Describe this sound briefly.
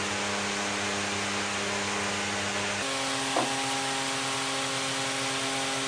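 Steady electrical hum with faint hiss.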